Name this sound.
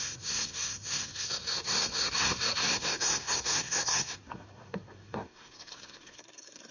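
hand abrasion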